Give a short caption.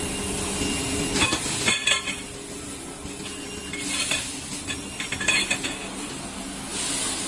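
CNC laser tube-cutting machine at work: a steady machine drone with repeated short bursts of hissing from the cutting head as it cuts a steel tube.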